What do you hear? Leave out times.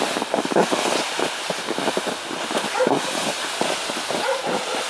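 Plastic sled scraping and crunching over a thin layer of snow and grass as it is pulled along: a continuous rough scraping made of many small crackles.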